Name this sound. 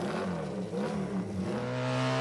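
motorcycle engine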